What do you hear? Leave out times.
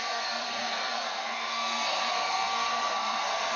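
Wagner electric heat gun blowing steadily, a rush of hot air over a steady motor whine, heating a dented aluminium panel so the work-hardened metal releases for the pull.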